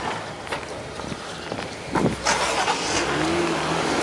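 A car driving by on the street close by, its engine and tyre noise growing louder in the second half.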